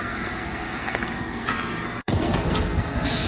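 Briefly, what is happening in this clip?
A heavy vehicle engine runs steadily while a winch drags a seized tank up a low-loader ramp.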